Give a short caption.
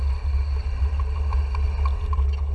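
Mountain bike rolling down stone paving, heard through a GoPro Hero 4 on the bike: a loud, steady low rumble of wind buffeting the camera's microphone, mixed with tyre noise.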